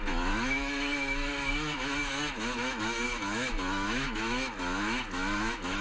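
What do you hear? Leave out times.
Two-stroke Yamaha YZ dirt bike engine under load.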